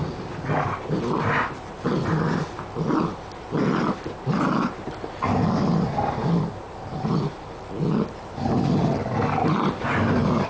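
Seven-week-old golden retriever puppy growling in play while tugging on a rope toy, a string of short growls one after another.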